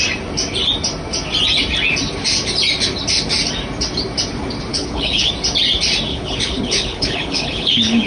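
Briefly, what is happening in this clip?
Budgerigars chirping and squawking in a quick, unbroken run of short high calls.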